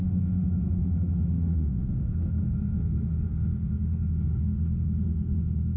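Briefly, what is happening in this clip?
A motor vehicle's engine running on the road under a steady low rumble.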